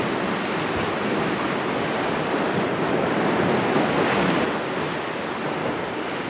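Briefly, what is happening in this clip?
Sea waves washing and breaking against the rocks at the foot of a cliff, with wind buffeting the microphone.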